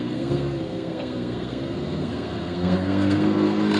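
Ferrari F40's twin-turbo V8 running at idle while parked, with the revs lifting slightly and the sound getting louder about three seconds in. A brief sharp noise comes just before the end.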